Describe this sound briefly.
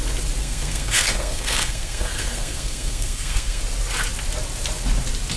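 Ketchup squirted from a plastic squeeze bottle onto hot meatloaves in a few short spluttering squirts.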